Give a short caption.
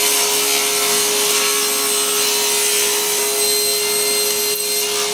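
A few knocks and taps.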